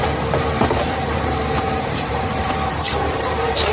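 A cardboard product box being folded shut and handled by hand: a small click about half a second in, then two short scrapes and rustles of the cardboard near the end, over a steady low hum.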